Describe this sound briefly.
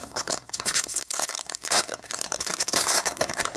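Foil wrapper of a trading-card booster pack being crinkled and torn open by hand.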